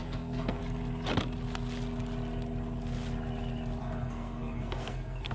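Steady low hum of an idling engine, with a few short knocks and rustles of things being moved around in a plastic trash bin, the sharpest about a second in.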